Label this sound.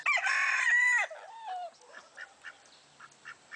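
rooster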